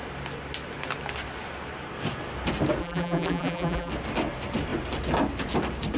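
Scattered light knocks, taps and rustles of someone moving in the room over a low steady hum, starting about two seconds in and growing busier toward the end.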